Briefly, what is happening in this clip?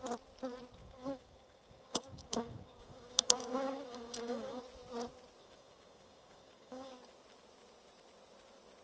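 Honeybees buzzing close by, their hum swelling and fading in clusters as they fly around the open hive. The colony is irritable in the wind. Sharp clicks and knocks of wooden hive frames being lifted and pried with a hive tool come in between.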